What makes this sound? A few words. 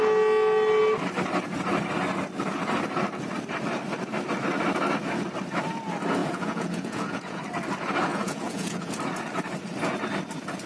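bus horn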